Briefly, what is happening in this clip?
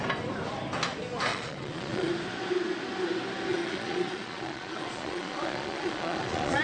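Countertop blender running as a smoothie is blended, under background voices and the clink of dishes.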